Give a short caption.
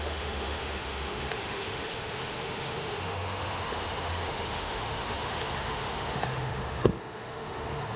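Clam meat and green peppercorns sizzling in a hot pan while a metal spatula stirs them.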